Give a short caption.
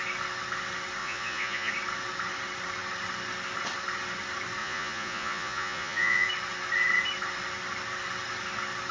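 RCA 3700F cassette deck transport running: a steady whir from the capstan motor, belt and flywheels.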